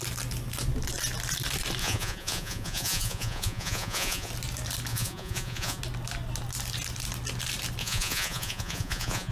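Foil hockey card pack wrapper crinkling and tearing as it is ripped open by hand, in irregular crackling bursts, densest about one and a half seconds in and again near the end, over a steady low hum.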